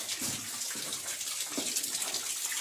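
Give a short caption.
Water falling and splashing steadily from the rock lip of a cave mouth onto wet stones, with scattered sharp taps of footsteps on the rocks.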